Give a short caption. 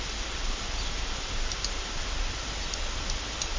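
A few faint computer mouse clicks over a steady low hum.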